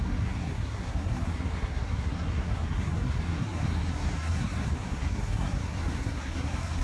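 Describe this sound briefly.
Heavy diesel dump truck engines running steadily at low revs.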